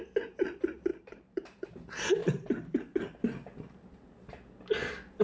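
A woman laughing uncontrollably in short gasping bursts, about four a second, breaking into coughs and fading out. After a pause, a couple more bursts come near the end.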